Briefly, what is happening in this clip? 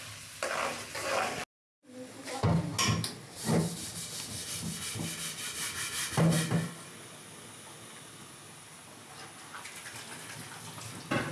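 Ground garlic and ginger frying in oil in a metal pan for a tarka, a spatula scraping and tapping the pan over a sizzle.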